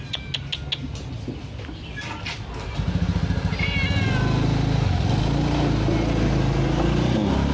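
A cat meows once, a short falling call about four seconds in. An engine starts up close by about three seconds in and runs on under it, louder than the cat. Five quick sharp clicks come in the first second.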